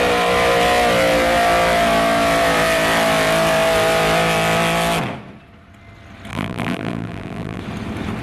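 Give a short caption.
Gas-engined Chevy 4x4 pulling truck under full load on the pull.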